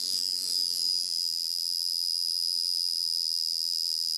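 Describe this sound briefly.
Vintage Sekonda alarm wristwatch's alarm going off, showing it works.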